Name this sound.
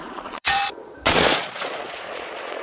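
rifle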